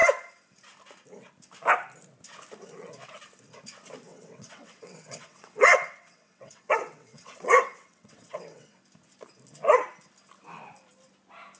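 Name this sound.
dog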